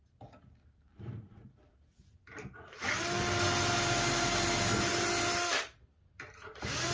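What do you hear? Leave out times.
Milwaukee M18 cordless drill boring handle holes with a 3/16-inch bit through a Kreg hardware jig into a white oak drawer front.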